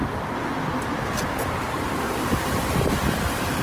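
Steady outdoor background noise: a low, fluctuating rumble under an even hiss, with no distinct event.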